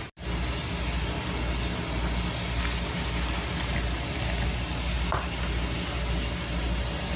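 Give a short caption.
Kitchen cooking noise.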